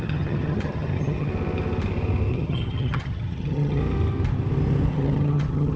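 Street traffic with a motorcycle's engine running close by as it moves off ahead, over a steady low rumble. A few faint ticks come now and then.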